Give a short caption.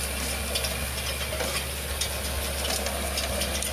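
Kubota L5018 diesel tractor engine running steadily, a deep, even drone.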